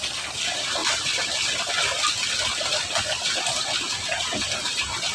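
Steady rushing of water flowing along a small irrigation ditch.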